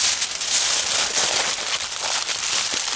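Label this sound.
aluminium foil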